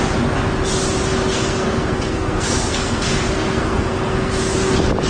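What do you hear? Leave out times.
End dump truck unloading gravel through its swing gate: the truck runs with a steady whine under a low rumble, with the rush and crackle of gravel sliding out of the raised trailer.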